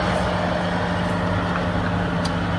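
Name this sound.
SUV engine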